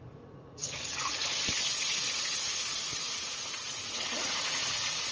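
Yogurt-marinated chicken pieces going into hot oil in a steel pan: a loud frying sizzle breaks out suddenly about a second in and holds steady.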